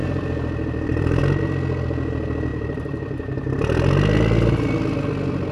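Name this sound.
model tractor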